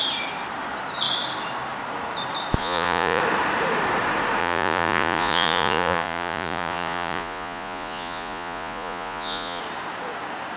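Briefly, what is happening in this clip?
Outdoor ambience of birds: short high chirps from small songbirds and some lower calls, over a steady background hum.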